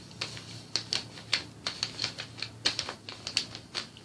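Small plastic building bricks clicking and clattering against each other as they are picked through and handled in a pile: irregular sharp clicks, several a second.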